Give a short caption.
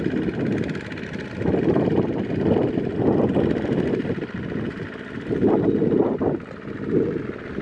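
Kubota ZT155 power tiller's single-cylinder diesel engine running under load as it hauls a loaded trailer through sticky paddy mud.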